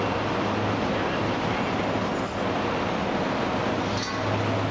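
Steady, loud machinery noise in a rotational-molding plant: a dense hiss over a low hum that drops out after about a second and returns near the end, with a light metallic clink about four seconds in.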